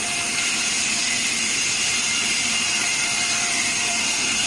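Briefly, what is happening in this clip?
Large vertical band saw ripping a log lengthwise: a loud, steady whine over a hiss of cutting, without let-up.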